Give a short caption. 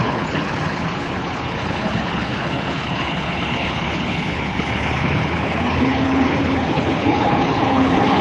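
Massey Ferguson 385 tractor's four-cylinder diesel engine running under load as it pulls a tine cultivator through soil. It swells and fades in loudness as the tractor passes close by and moves off.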